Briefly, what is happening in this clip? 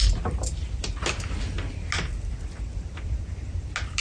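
Light, scattered clicks and taps of hair tools being handled, a flat iron and a tail comb working through short hair, over a steady low hum. There are a few louder short noises.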